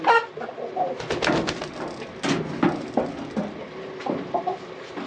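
Chickens in a coop clucking and making low, cooing calls, with a flurry of rustling and knocks about one to three seconds in.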